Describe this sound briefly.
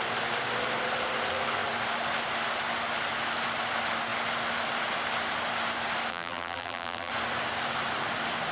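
Steady outdoor background noise: an even hiss with a faint low steady hum, unchanging, with no distinct calls or knocks.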